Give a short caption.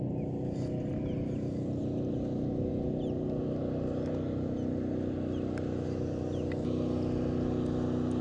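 A low, steady engine drone.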